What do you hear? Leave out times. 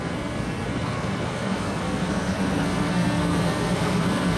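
JR West 500 series Shinkansen pulling out of the platform: a steady low hum that grows a little louder as the train gathers speed.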